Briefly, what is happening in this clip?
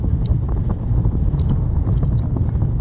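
Wind buffeting the camera's microphone, an uneven low rumble.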